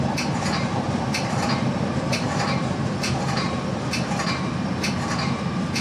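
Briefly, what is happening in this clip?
Metra passenger train running, heard from inside its Nippon Sharyo cab car: a steady low rumble of the train rolling along the track, with sharp, evenly spaced ticking throughout.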